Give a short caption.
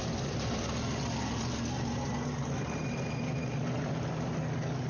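Dirt modified race cars' V8 engines running at low, even speed, a steady deep rumble with no sharp revving.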